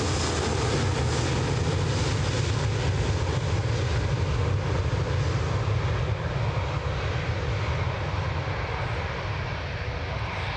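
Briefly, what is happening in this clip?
Loud jet noise from a Boeing 737-800's CFM56-7B turbofan engines at takeoff power.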